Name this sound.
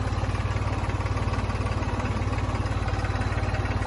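tractor engine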